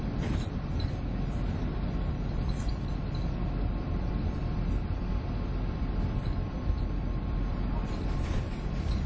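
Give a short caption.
Alexander Dennis Enviro 300 single-deck bus heard from inside while it drives, its diesel engine and drivetrain running with a whining, vacuum-cleaner-like note, known as hoovering, over a steady rumble, with scattered rattles from the body.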